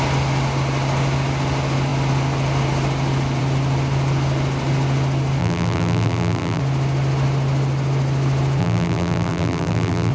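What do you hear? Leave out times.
Light helicopter's engine and rotors running, heard from inside the cockpit: a steady low drone with a constant hum under it, on a descending approach to land.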